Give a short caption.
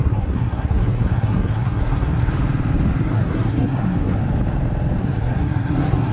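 Royal Enfield Meteor 350's 349 cc single-cylinder engine and exhaust running steadily at cruising speed, heard from on the bike with road noise.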